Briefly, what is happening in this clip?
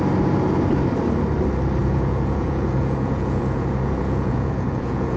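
Detroit Diesel Series 60 inline-six diesel of an MCI D4000 coach, heard from inside the bus as it pulls away.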